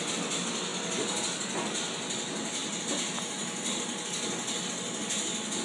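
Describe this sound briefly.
SEPTA Regional Rail electric train running along the platform in an underground station.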